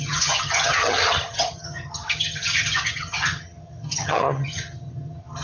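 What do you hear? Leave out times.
Hands swishing and splashing water in a basin while rinsing a small brass item clean.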